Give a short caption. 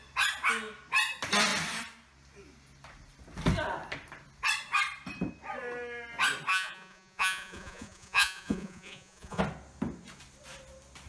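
A sheet of chipboard subfloor being pried up off the joists by hand.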